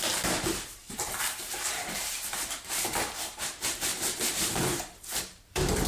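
Cardboard boxes being handled: rustling and scattered knocks, with one heavy thump about five and a half seconds in.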